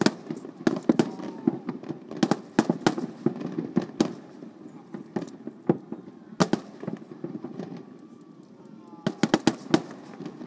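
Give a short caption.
Aerial fireworks shells bursting.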